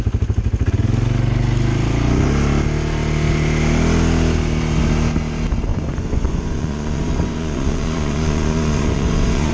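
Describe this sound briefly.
CFMOTO CF550 ATV's single-cylinder engine heard from the rider's seat.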